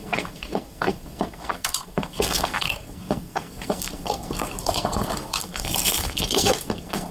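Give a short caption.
Close-miked biting and chewing of a slab of raw beef.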